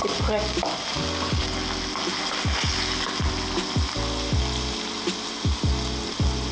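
Blended chili pepper sauce sizzling in hot oil in a frying pan while a wooden spoon stirs it and scrapes it out of the pan onto a plate.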